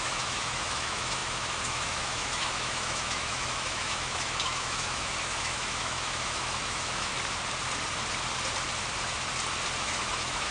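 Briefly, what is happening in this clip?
Steady downpour of rain hissing on leaves, lawn and a wet road.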